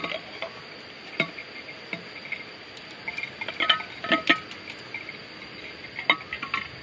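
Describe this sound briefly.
Scattered sharp metallic clicks and clinks as a stainless steel Stanley vacuum bottle and its cup-cap are handled, unscrewed and tipped to pour, with a steady high-pitched tone underneath throughout.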